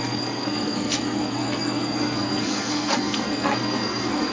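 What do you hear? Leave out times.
Stepper motors of a home-built CNC router, driven by L297/L298 driver chips, running with a steady hum and a high whine as an axis is driven, with a few sharp clicks.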